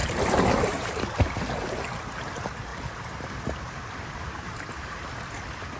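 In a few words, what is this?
kayak paddle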